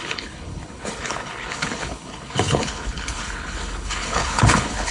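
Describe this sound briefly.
Footsteps at an irregular pace.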